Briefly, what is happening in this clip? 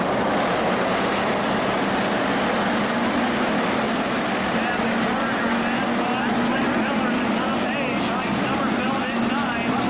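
A field of dirt-track hobby stock cars racing, their engines running hard together, with engine notes rising and falling as cars pass through the turns.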